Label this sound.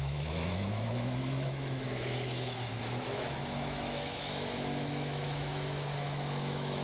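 truck engine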